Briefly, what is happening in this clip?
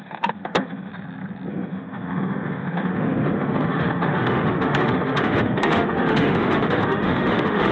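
Wind rushing over the microphone of a camera on a road bike descending a mountain pass at speed.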